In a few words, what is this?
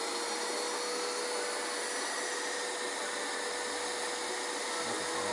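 carpet cleaner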